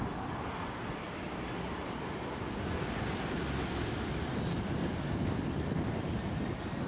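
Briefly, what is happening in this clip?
GBRf Class 66 diesel locomotive passing slowly over a steel railway bridge: a steady low rumble mixed with wind noise on the microphone.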